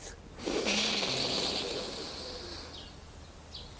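A woman taking a deep breath in through her nose. The long, breathy inhalation starts just under a second in and fades away over about two seconds.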